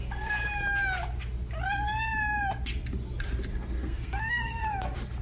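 Domestic cat meowing three times, each call under a second, the second the longest and loudest: demand meows at a closed door, asking to be let out.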